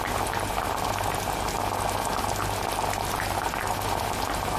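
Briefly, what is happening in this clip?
Pan of chilli bubbling as it simmers: a continuous stream of small pops and crackles, over a steady low hum.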